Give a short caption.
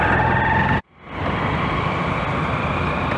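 Road traffic.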